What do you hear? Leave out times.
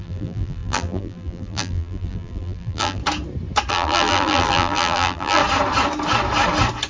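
Starter motor of a Ford Cortina Mk4's 2.3 V6 cranking the engine in several short bursts.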